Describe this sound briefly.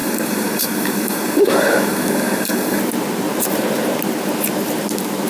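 Sharp, irregular little clicks and pops from a ball of pink clear-glue slime being squeezed and poked between the fingers; the slime has been worked full of air bubbles.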